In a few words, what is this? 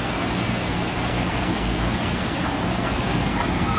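flamingo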